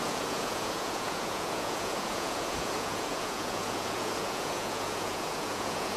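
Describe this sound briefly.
Steady rushing hiss of the open sea churning past the cruise ship, mixed with wind, with a couple of soft low bumps.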